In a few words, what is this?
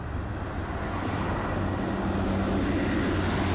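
road traffic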